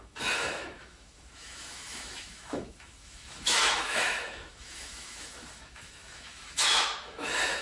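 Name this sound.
breathing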